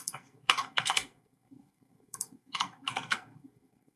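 Computer keyboard being typed on in short bursts of keystrokes: a quick run about a second in and another near three seconds.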